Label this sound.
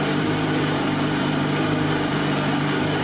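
motorcycle engine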